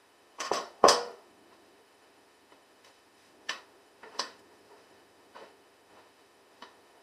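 Small clicks and taps of jewelry-making tools and metal findings handled over a glass tabletop: a quick cluster about half a second in, the loudest with a short metallic ring, then single light ticks every second or so.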